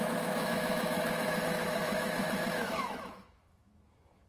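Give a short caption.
Sailrite LSZ-1 Plus sewing machine running at steady speed, stitching a straight seam through scrap canvas with a fast, even stitch rhythm.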